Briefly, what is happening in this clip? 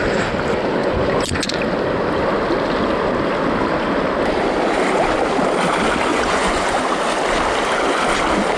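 A mountain river flowing: a steady rushing of water with a few brief ticks.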